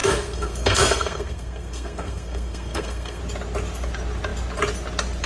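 Pittsburgh hydraulic floor jack being pumped by its handle, raising the engine through a block of wood under the oil pan. It gives two sharp knocks about a second apart near the start, then a run of lighter clicks with the strokes.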